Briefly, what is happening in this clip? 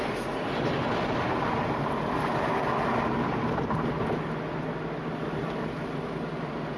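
Steady road noise inside a moving car.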